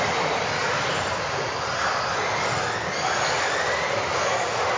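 Several radio-controlled off-road buggies racing together: their electric motors whine, the pitch gliding up and down as they speed up and brake, over a steady hiss of tyres on the carpet track.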